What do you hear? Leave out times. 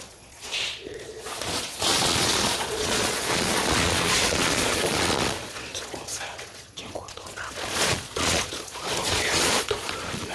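Plastic sacks crinkling and rustling underfoot as someone walks over them, in irregular bursts.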